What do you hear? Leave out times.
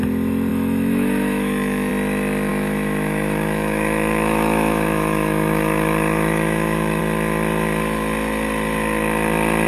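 ATV engine of a track-equipped quad pulling away.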